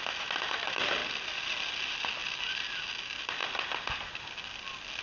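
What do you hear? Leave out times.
Fireworks popping.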